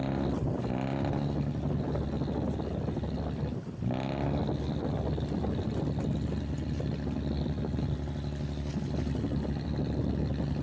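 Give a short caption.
A boat's diesel engine running steadily.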